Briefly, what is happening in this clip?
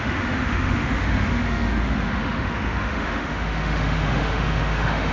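Diesel engines of parked fire engines idling, a steady low rumble with a haze of street noise.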